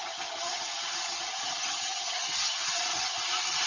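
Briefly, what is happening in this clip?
Dirt-track race car engines running as the field circles the oval, a steady noise with no single car standing out.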